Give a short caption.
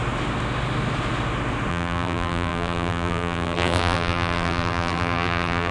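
Fire-brigade rescue train running steadily as it moves away into a railway tunnel, a continuous low rumble.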